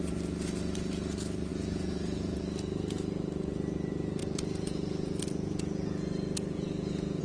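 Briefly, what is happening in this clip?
A steady motor hum holding one pitch, with faint scattered clicks and crackles over it.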